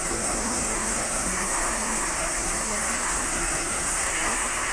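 Twin-engine jet airliner's engines at takeoff power on the runway: a loud, steady roar.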